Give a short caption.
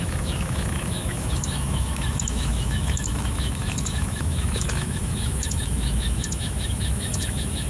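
Hands digging and squelching through wet, sticky paddy mud, with scattered small wet clicks, over a steady high-pitched drone and a low rumble.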